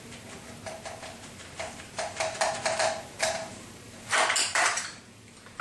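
Painting tools clinking and tapping in a metal easel tray, several light clicks with a short ring in quick succession. They are followed by a couple of louder scraping rustles and one sharp knock.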